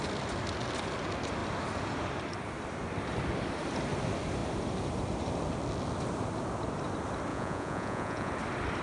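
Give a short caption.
Ocean surf breaking, a loud steady rush that swells and eases, with wind buffeting the microphone.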